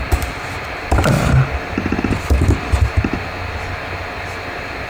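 Computer keyboard being typed on: short clusters of faint key clicks that stop about three and a half seconds in.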